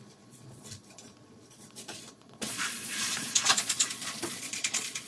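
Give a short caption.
Pancake batter sizzling faintly in a nonstick frying pan, with a few short spatula scrapes and taps against the pan.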